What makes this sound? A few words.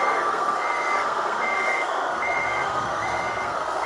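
RC truck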